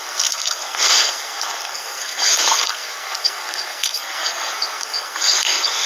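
A landed sea bass splashing in shallow river-edge water while held by a fish lip grip: three short splashes, about a second in, about two and a half seconds in, and just before the end, with a few light clicks between.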